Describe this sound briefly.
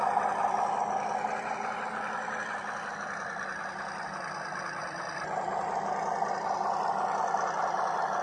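Radio-controlled WPL B36 Ural 6x6 model truck crawling over rocky dirt: the steady whine of its small electric motor and gearbox, growing louder as it comes closer.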